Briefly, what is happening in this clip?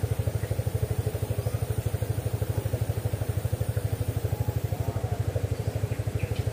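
A small engine running steadily at idle: an even, rapid low throb that does not change, with a faint steady high hum above it.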